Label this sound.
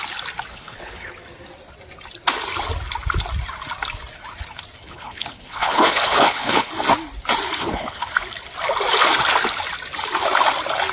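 water splashing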